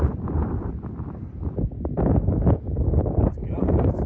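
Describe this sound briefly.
Gusty wind buffeting the microphone on an exposed mountain summit, loud and uneven.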